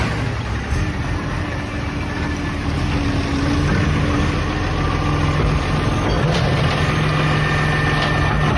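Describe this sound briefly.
Side-loading recycling truck's diesel engine idling and revving up while its hydraulic arm lifts and tips wheelie bins.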